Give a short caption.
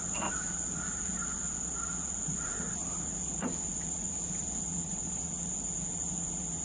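Steady, high-pitched, unbroken chorus of insects, typical of crickets.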